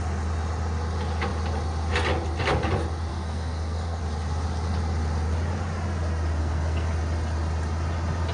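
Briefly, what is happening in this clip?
Cat 320CL hydraulic excavator's diesel engine running steadily under load as it digs and swings.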